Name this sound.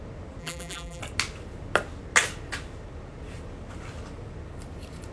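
clicks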